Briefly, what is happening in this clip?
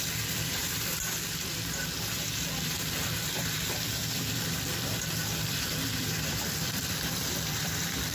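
Bitter gourd pieces sizzling in oil in a pan while being stirred with a spatula, with a steady hiss and an occasional sharp knock or scrape of the spatula against the pan.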